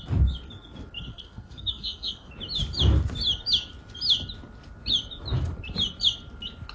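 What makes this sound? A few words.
chick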